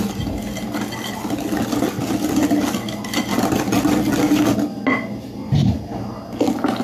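Wire whisk beating thin chocolate cake batter in a glass bowl: a faint, fast clatter of the wires against the glass, with a couple of sharper knocks about five seconds in.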